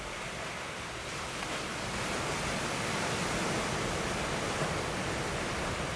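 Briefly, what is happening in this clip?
Surf and wind, with wind buffeting the microphone.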